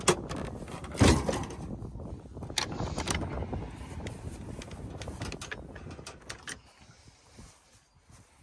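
Ford F-150 tailgate clunking open with a loud thud about a second in, then a heavy wooden drawer rolling out of the truck bed on its slides, with clicks and knocks from its metal pull handles. The noise dies down near the end.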